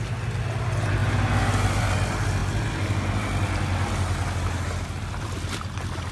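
A motor engine running with a steady low hum, swelling louder about a second in and then fading, as if passing by.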